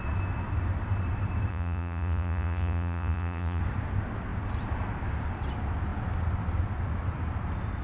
Bolton Hill, Baltimore, MD, 美国 - Train pulling in harmony
Train pulling in behind Fox building
Danielle Hou